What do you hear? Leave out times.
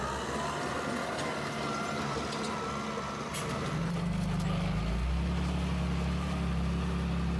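Tractor diesel engine revving up and down under load as its front blade pushes loose rock and soil.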